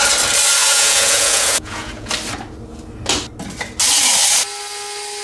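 Espresso-making sounds from a De'Longhi countertop espresso machine and its coffee. A loud rushing burst lasts almost two seconds, followed by light handling clatter. About four seconds in, a second loud burst settles into a steady hum with a few clear tones, which stops just before the end.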